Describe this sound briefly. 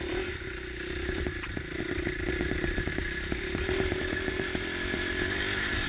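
KTM 450 XC-F dirt bike's single-cylinder four-stroke engine running under constantly changing throttle, with frequent clatter and knocks from the bike bouncing over rocks.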